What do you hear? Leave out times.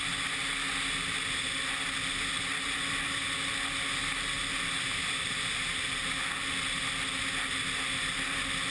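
Snowmobile engine running at a steady cruising pitch over a constant rushing hiss of riding.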